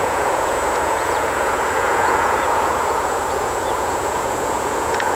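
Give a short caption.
Steady outdoor background.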